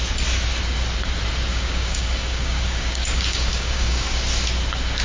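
Irregular computer mouse clicks, about a dozen scattered sharp ticks, over a low steady hum.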